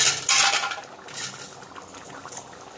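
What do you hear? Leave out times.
Curry boiling in an aluminium pot.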